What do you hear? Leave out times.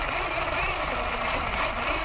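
Nitro glow-plug engine of an HPI Savage XL RC monster truck, heard up close from a camera on the truck.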